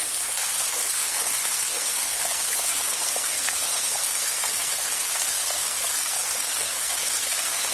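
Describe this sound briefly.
Small waterfall spilling over a layered rock ledge into a shallow pool: a steady rush of falling water, mostly a high hiss with little low rumble.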